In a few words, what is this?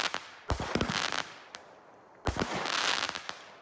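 firework cake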